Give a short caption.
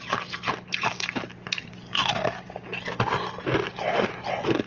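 Close-miked biting and chewing of pieces of translucent pink crystal candy, a dense, irregular run of crisp crunches and crackles.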